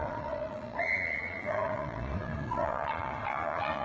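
A dog barking repeatedly in short, high-pitched yips, several in quick succession.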